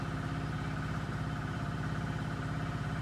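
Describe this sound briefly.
Small engine running steadily at one constant speed, an even hum that doesn't change.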